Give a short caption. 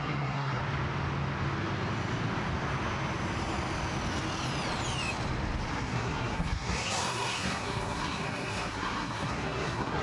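Steady traffic noise from a highway beside the lot, with high whines from an electric Traxxas RC truck's motor rising and falling several times as it speeds up and slows down.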